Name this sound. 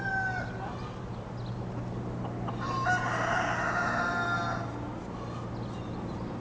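rooster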